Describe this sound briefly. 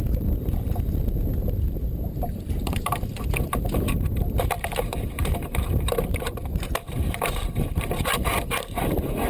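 Steady low wind noise buffeting the microphone.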